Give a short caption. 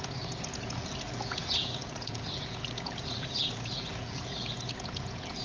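Small rock garden waterfall running steadily, water trickling and splashing down over stone into a pond tub. A bird calls again and again throughout in short falling chirps.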